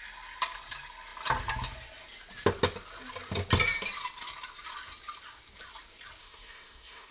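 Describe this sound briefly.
Kitchen faucet running into a stainless steel sink as a pot and utensils are washed by hand.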